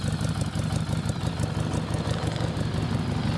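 2015 Harley-Davidson Street 500's liquid-cooled 500cc V-twin, fitted with a Screaming Eagle exhaust, idling steadily with an even low pulse.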